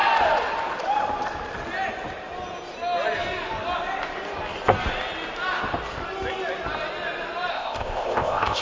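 Voices shouting in a boxing arena during a bout, with thuds of gloved punches landing. The sharpest thud comes about four and a half seconds in.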